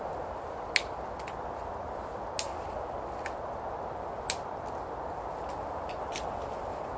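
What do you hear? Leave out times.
Steady rushing background noise with several short, sharp clicks over it.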